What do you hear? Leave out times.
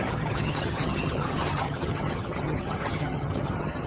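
Steady high-pitched insect chorus.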